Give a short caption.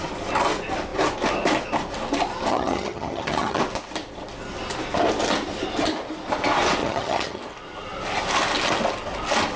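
Cardboard shipping box being cut and pulled open by hand: irregular scraping, crackling and rustling of cardboard and packing tape.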